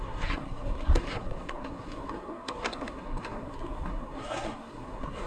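Zipper on a rooftop tent being pulled, with footsteps and the knocks and clicks of someone climbing a telescoping aluminium ladder. A few short wavering squeaks near the end.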